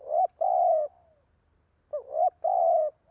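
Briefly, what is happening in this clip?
Spotted dove cooing over and over.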